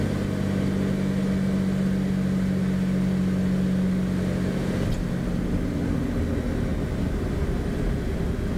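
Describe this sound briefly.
Cabin sound of a Beechcraft Bonanza's six-cylinder piston engine and propeller at low landing power through the flare, touchdown and rollout.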